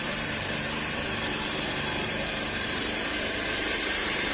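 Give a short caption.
Sanitization tunnel's disinfectant misting system running steadily: a pump motor's constant hum under the hiss of the spray nozzles.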